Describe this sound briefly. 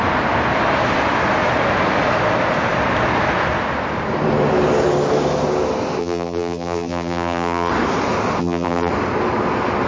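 Steady freeway traffic: a constant rush of tyres and engines.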